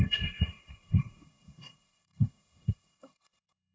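A few faint, dull thumps at irregular intervals, with faint high tones over the first second.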